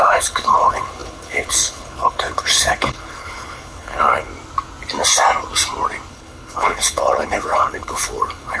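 Whispered speech: soft hushed talking with sharp hissing consonants.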